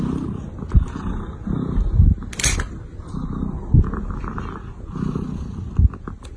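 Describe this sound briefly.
Cat purring softly while its claws are trimmed with small pet nail scissors.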